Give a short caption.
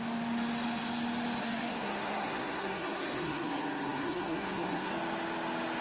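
Claas Jaguar forage harvester and John Deere tractors running steadily under load as maize is chopped and blown into a trailer running alongside, a loud, even machine noise with a held engine hum.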